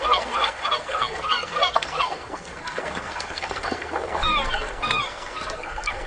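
Birds calling: a fast, even series of short calls, about three a second, that breaks up about two seconds in, followed by scattered calls and a couple of longer ones near the end.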